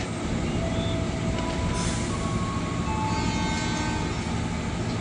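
JR 205 series electric commuter train standing at the platform, its equipment giving a steady low hum with a few faint thin tones above it. A short burst of hiss comes about two seconds in.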